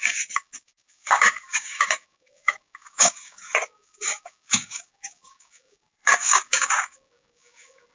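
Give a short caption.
A metal utensil stirring dry bhel puri mix of puffed rice and sev in a steel bowl: short irregular bursts of scraping, rustling and clinking against the bowl, with pauses between strokes.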